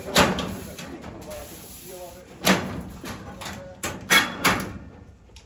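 Underdeck ceiling panel being pushed up and fitted into its carrier rails: a series of sharp knocks and clacks, about half a second in and again from about two and a half to four and a half seconds in, as the panel is locked in place.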